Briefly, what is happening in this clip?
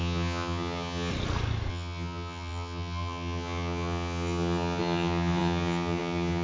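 Road traffic noise heard from a moving bicycle: motor vehicles running past over a steady low rumble.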